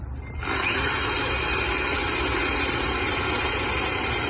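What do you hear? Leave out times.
Powerworks 60V cordless pole saw with a brushed electric motor running, its chain whirring with a steady high hiss while cutting overhead branches.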